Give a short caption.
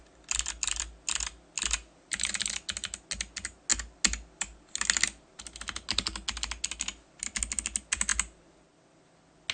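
Typing test on a KPRepublic EEPW84 mechanical keyboard fitted with tape-modded Kailh BOX Pink clicky switches.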